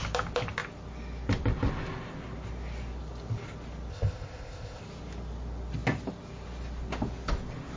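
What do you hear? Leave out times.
Plastic soap-making jugs and utensils knocking, tapping and scraping against each other.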